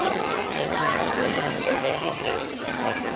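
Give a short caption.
Many people chattering at once: overlapping voices with no single clear speaker.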